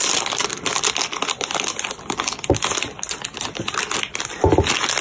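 Thin plastic packaging crinkling and rustling as hands handle and pull open a small clear bag that holds an SD card. There is one brief louder bump near the end.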